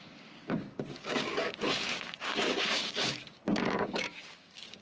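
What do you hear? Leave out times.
Serrated fillet knife sawing and scraping through a fish's rib bones and flesh on a plastic cleaning board, in a series of short, irregular scraping strokes.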